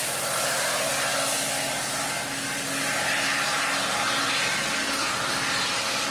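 GO Transit MP40 diesel-electric locomotive working under power as it pushes a 12-car train away, a loud, steady running noise of engine and wheels on rails.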